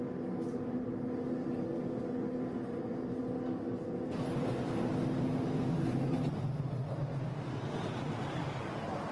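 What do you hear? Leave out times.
Bombardier Flexity Outlook tram running, heard from inside the car as a steady multi-tone motor whine over running noise.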